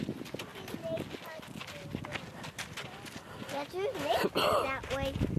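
Young children's high-pitched voices babbling and calling out without clear words, loudest about four and a half seconds in, over light footsteps on a dirt trail.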